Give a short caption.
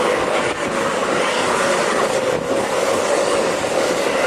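Several two-stroke racing kart engines running hard as the field of karts passes, their whining tones gliding up and down in pitch.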